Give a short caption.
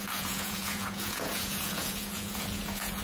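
Scissors cutting into a parcel wrapped in plastic and packing tape.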